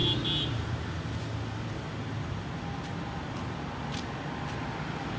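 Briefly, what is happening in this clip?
Road traffic on the adjacent street: a steady low engine hum.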